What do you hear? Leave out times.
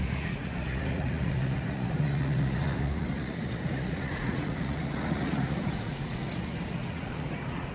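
A vehicle engine running with a steady low hum, under a continuous rushing noise.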